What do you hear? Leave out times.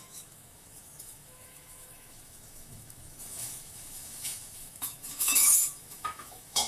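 Metal ladle and steel kadai clinking a few times.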